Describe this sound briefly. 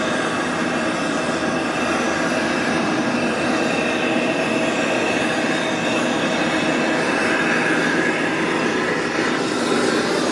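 Oxy-acetylene torch flame burning steadily against galvanized steel, a continuous loud hiss with several steady tones running through it, as it melts off the zinc coating.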